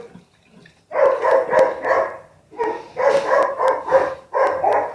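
Caged dogs barking repeatedly in quick runs of short barks, starting about half a second in.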